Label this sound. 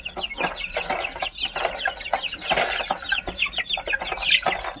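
chicks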